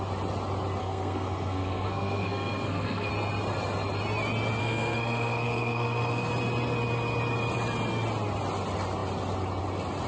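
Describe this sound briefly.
RC airplane's motor and propeller running steadily, with a thin high whine over the drone.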